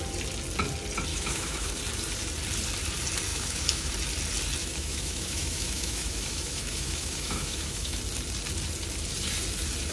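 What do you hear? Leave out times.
Leftover masala, onions and oil sizzling steadily on a hot tawa while a spatula scrapes and stirs them together.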